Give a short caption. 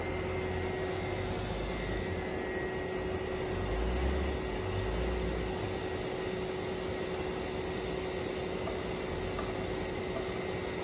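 Machinery of an HDPE geomembrane production line running.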